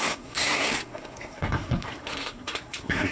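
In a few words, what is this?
noodle slurping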